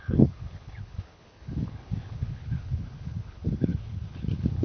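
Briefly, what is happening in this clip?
Wind buffeting the microphone in irregular gusts.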